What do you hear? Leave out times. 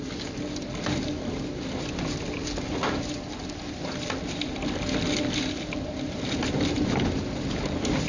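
Les suêtes southeast windstorm, gusting at hurricane force, heard from inside a house.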